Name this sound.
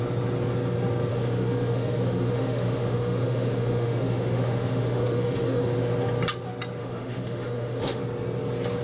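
hum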